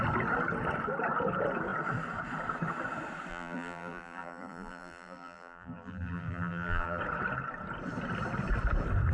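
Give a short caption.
A scuba diver breathing through a regulator underwater.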